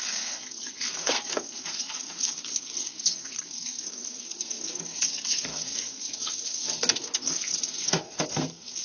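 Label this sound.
kitchen sink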